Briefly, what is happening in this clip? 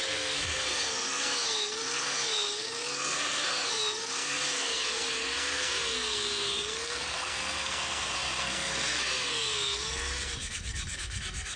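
Angle grinder with a sanding pad sanding a rosewood axe handle: the motor's whine sags in pitch again and again as the pad is pressed into the wood.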